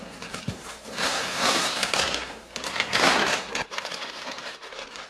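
Cardboard box being opened and a clear plastic bag rustling and crinkling as a wrapped motorcycle fuel tank is lifted out of it, with two louder swells of rustling in the middle.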